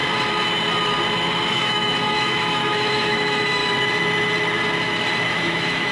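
Antonio Carraro 10400 TTR tractor's diesel engine running steadily under load while driving a BCS Rotex disc mower through grass, heard inside the cab, with several steady whining tones over the engine rumble.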